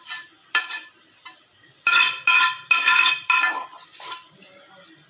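A spoon scraping and knocking against a frying pan as cooked chicken is emptied into a glass bowl, each stroke ringing briefly. A quick run of loud knocks comes between about one and a half and three and a half seconds in, with quieter scrapes around it.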